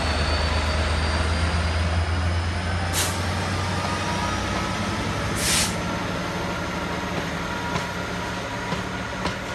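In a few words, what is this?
freight train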